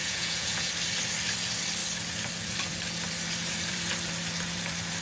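Sliced pork heart stir-frying in a hot pan with a little water added: a steady sizzle, with light taps of wooden chopsticks stirring against the pan now and then.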